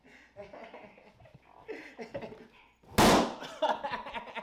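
A balloon bursting with one loud, sharp bang about three seconds in.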